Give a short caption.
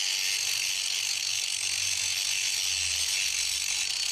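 Electric angle grinder grinding rusty, cracked steel, cleaning the crack back to bare metal before welding. It runs continuously, with a high grinding sound whose tone shifts briefly several times as the disc's bite on the metal changes.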